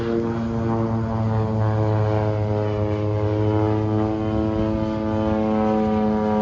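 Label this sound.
airplane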